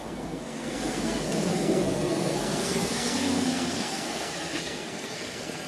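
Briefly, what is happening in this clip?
A heavy vehicle passing close by.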